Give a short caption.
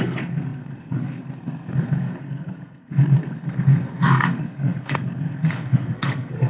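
Scattered sharp clicks, about fifteen at uneven intervals, over a steady low background rumble. The clicks are typical of a computer mouse being clicked.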